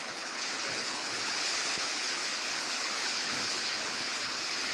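Steady high hiss of rain falling on the stable roof, with a single faint click about two seconds in.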